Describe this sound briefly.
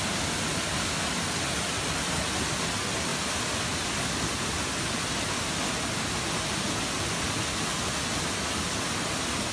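Waterfall.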